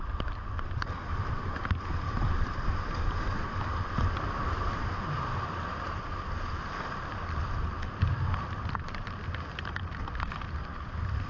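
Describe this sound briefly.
Whitewater rapids rushing around a kayak at high water, with scattered splashes from paddle strokes and a low rumble of wind on the camera's microphone.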